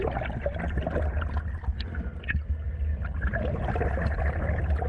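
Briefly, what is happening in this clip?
Stream water rushing and gurgling as picked up by a camera held underwater: a muffled, steady wash with a low rumble and occasional short bubbling gurgles.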